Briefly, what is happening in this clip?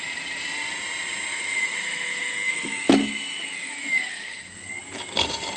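Kabolite 970 RC hydraulic excavator running, its pump and motor making a steady whine whose pitch dips and rises as the boom and bucket move under load. A few sharp knocks from the bucket working the soil.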